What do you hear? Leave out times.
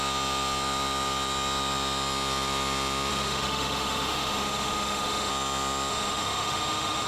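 Small petrol engine of a powered rope ascender running steadily under load, hauling a climber up the rope, at a constant pitch with a steady high whine over it.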